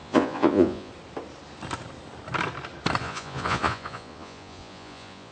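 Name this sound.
knocks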